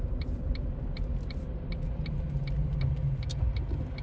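Car turn-signal indicator ticking steadily, about three ticks a second, over the low rumble of the car moving, heard inside the cabin.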